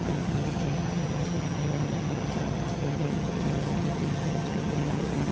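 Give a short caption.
Double-decker city bus on the move, heard from inside the upper-deck cabin: steady engine and road rumble with a low hum, and a faint high whine that rises and falls a few times.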